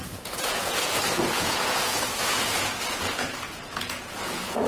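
Crumpled brown packing paper and cardboard inserts rustling and scraping as a delivery box is unpacked by hand, with a single sharp knock near the end.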